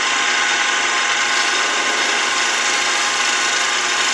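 Mini lathe running steadily, its motor giving an even whine with many overtones, while a small cutter rubs into a metal shell holder to mill a slot.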